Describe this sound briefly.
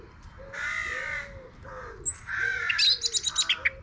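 Crows cawing over and over, short calls in quick runs, with a small songbird's high thin calls and a brief trill now and then.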